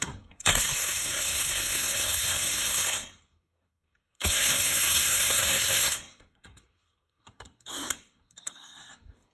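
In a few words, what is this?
cordless ratchet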